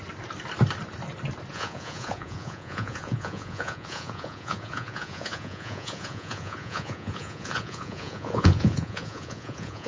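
Mastiffs chewing raw turkey, bones and all: wet smacking and crunching with many small irregular clicks, and one louder thump about eight seconds in.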